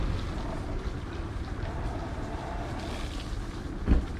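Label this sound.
vehicle engine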